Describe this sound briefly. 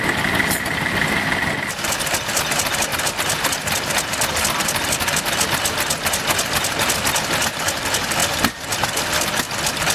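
Vintage stationary engines, including a Ruston, running and firing in an even, rapid rhythm.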